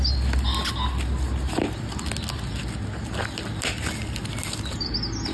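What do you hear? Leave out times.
Plastic meat packaging being handled and opened: sharp crackles and taps of the shrink-wrapped tray.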